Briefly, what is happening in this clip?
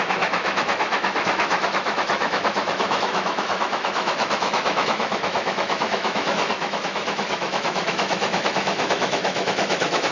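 Steam locomotive working hard, its exhaust beating in a rapid, steady chuff.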